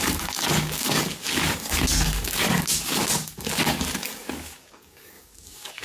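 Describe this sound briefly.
Crunchy slime with small beads in it, kneaded and squeezed by hand, giving a dense crackling with fine pops.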